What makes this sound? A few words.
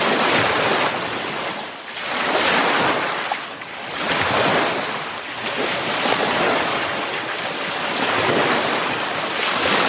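waves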